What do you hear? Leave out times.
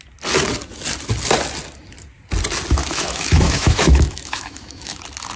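Plastic packaging bags crinkling and rustling in irregular bursts as wrapped parts are handled and lifted from a cardboard box with foam inserts, with a few sharper knocks.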